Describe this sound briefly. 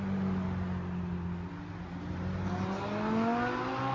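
Supercar engines, among them a Ferrari 458's V8, as the cars drive past.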